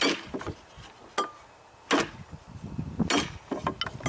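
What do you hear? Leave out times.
Cold Steel Bushman knife chopping into a 2x2 wooden board.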